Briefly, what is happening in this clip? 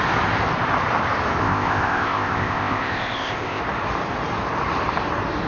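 Double-stack intermodal freight train cars rolling along the track.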